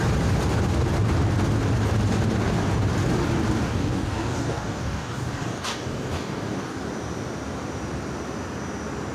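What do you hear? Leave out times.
Inside a Staten Island Railway R44 subway car running along the track.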